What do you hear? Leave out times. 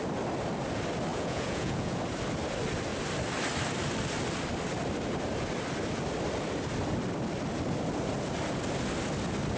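Sea surf washing and breaking over rocks.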